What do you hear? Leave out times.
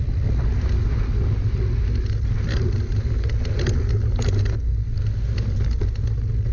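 Wind buffeting the action camera's microphone on a fast mountain-bike descent, a steady low rumble, with tyres crunching over loose dirt and gravel and the bike rattling in many sharp clicks over rocks.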